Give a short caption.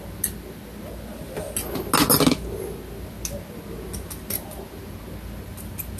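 Scattered small metallic clicks and scrapes as an Abloy Exec disc-detainer lock cylinder is worked apart by hand and its parts come loose.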